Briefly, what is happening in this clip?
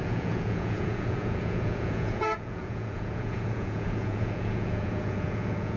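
Steady engine drone and road noise inside a moving road vehicle crossing a bridge.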